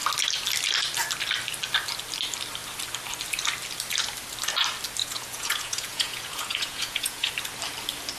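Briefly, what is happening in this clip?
Dog eating from a stainless steel bowl.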